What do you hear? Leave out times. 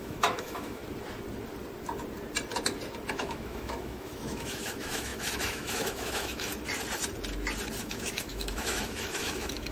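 Paper towel rubbing and crinkling against the fuser thermistors, with light clicks and scrapes of a screwdriver on the printer's metal parts, as toner grime is wiped off.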